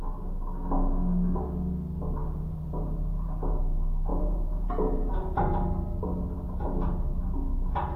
Utena, Lithuania, handrail
LOM geophone on the handrails of passengers' bridge. an old woman is feedings birds. some crows walks on the handrails